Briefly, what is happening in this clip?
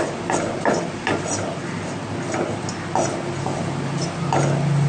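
Wooden spatula stirring garlic cloves in a dry nonstick pan for dry-roasting, with no oil and so no sizzle.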